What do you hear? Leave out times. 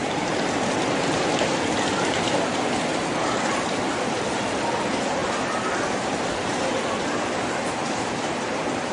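A steady rushing noise, even and unbroken, that does not change in level.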